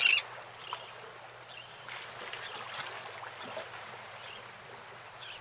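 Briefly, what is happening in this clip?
Birds calling in many short, sharp, irregular cries.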